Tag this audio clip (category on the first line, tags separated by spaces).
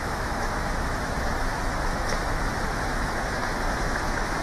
Soundscapes > Nature
alice-holt-forest natural-soundscape artistic-intervention field-recording raspberry-pi nature data-to-sound soundscape Dendrophone sound-installation weather-data modified-soundscape phenological-recording